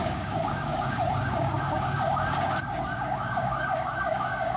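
A steady outdoor chorus of rapid, repeated chirps, several a second, with a single sharp knock about two and a half seconds in.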